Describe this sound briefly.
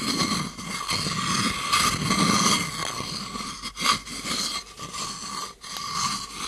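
Wooden pestle against a wooden mortar.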